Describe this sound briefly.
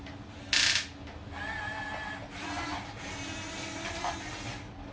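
Small electric gear motors of an RC excavator whining as the boom, arm and bucket move and the upper body swings. A few short, loud rasping bursts come between them.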